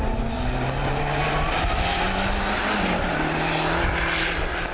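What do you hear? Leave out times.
Small race-prepared hatchback's engine revving hard through a slalom of cones. Its pitch rises and falls again and again as the driver lifts and gets back on the throttle, and the car passes and pulls away.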